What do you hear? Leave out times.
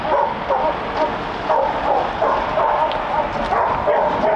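Several dogs barking over one another, broken off abruptly by a short quieter stretch.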